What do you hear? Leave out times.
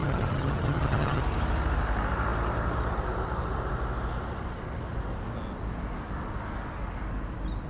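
Busy road traffic with trucks and cars passing close by.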